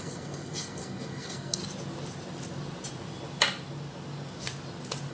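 Kitchen dishes and utensils clinking and tapping as they are handled, with one sharper clink about three seconds in.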